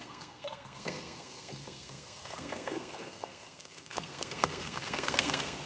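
A border collie's soaked coat being scrubbed and worked by hand in a grooming tub: wet rubbing and sloshing, with a louder burst of splashing near the end.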